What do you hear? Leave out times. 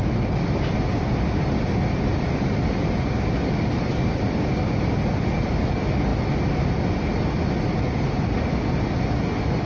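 Steady cabin noise inside a Boeing 787-9 airliner climbing after takeoff: an even rush of engine noise and airflow at a constant level, without change.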